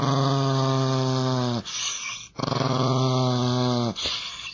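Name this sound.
dog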